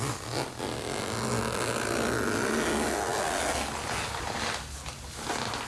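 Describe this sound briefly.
Side zipper of a leather thigh-high boot being zipped up.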